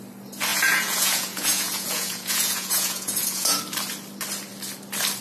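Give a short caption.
A perforated metal spoon scraping and clinking against a metal kadhai as dry whole spices (red chillies, coriander seeds, cumin) are stirred and turned.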